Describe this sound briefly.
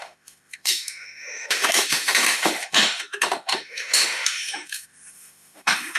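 Crackling, rustling and scattered clicks of packing material being pulled from inside a new HP LaserJet Pro MFP M28w printer: orange packing tape and a foam block worked loose beside the toner cartridge.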